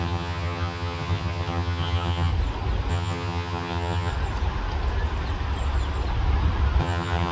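Shallow stream running over stones under a steady low rumble, with faint, short, high peeps of eastern spot-billed duck ducklings scattered through it.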